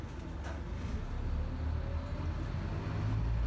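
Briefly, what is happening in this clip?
Scania DC9 diesel engine of a Scania N230UD double-decker bus running as the bus drives, heard from inside on the upper deck.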